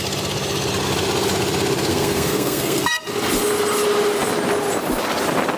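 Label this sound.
train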